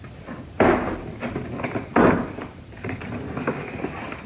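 Two sharp clacks about a second and a half apart as a Ridgid shop vac's lid is unlatched, then softer rustling as the motor head is lifted off the drum.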